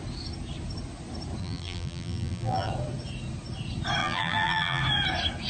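A faint rooster crow, one drawn-out call about three and a half seconds in, over quiet outdoor background.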